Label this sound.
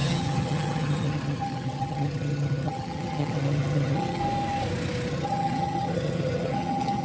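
crossing signal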